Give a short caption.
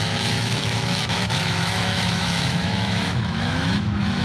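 Lifted mud truck's engine revving hard as it churns through a mud pit, the revs rising and falling again and again.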